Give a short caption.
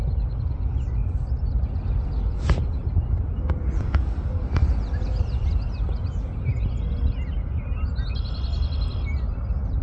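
Songbirds chirping and trilling in short repeated phrases, some rapid, over a steady low rumble.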